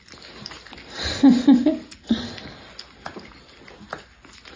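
Four-week-old Morkie puppies eating soft, soaked food from a plate: faint scattered wet chewing and lapping clicks, with one short whimper about one and a half seconds in.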